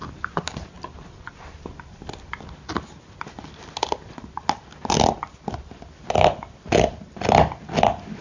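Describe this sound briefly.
Siberian husky puppy gnawing a hollow bone: irregular clicks and scrapes of teeth on bone.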